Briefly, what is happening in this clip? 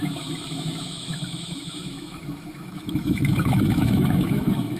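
Scuba diver breathing through a regulator underwater.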